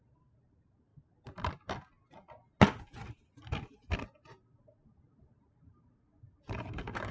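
Plastic DVD case being handled and opened: a run of sharp plastic clicks and snaps, the loudest about three seconds in, then a short burst of rustling handling noise near the end.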